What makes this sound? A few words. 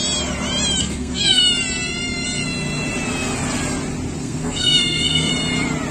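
kitten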